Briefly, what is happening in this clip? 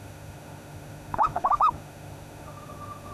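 Zebra dove (perkutut) singing.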